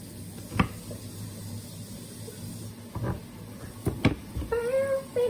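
Chef's knife cutting broccoli on a chopping board: a few sharp knocks over a steady hiss. Near the end come a few drawn-out high-pitched notes.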